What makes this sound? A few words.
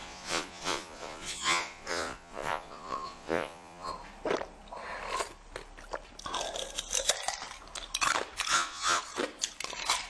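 ice eating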